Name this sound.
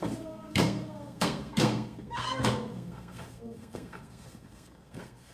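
fabric handling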